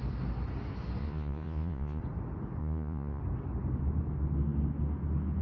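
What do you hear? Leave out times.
Light-rail train heard from inside the car, a steady low rumble of the car running on the track.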